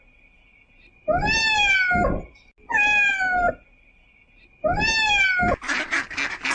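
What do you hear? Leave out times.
A run of bird calls in several short clips. It opens with rapid chattering calls.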